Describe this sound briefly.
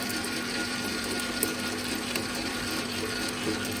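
Spiral dough mixer running with a steady hum as its spiral hook churns a very wet, overhydrated dough in the steel bowl.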